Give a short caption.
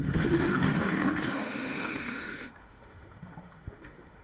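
Scuba diver's exhaled bubbles from the regulator, heard underwater.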